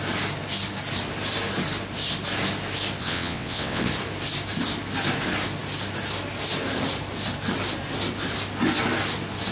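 Hands rubbing quickly over the bare skin of a leg in massage: faint, regular strokes, about three a second.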